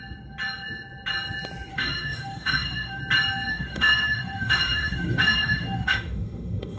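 NJ Transit commuter train pulling into a station platform, a bell ringing in even strikes about three every two seconds until about six seconds in, over the low rumble of the train.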